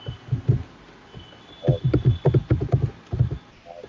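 Computer keyboard typed on in a quick burst of key taps, starting about two seconds in, with a few single taps before it: a Bible passage being looked up.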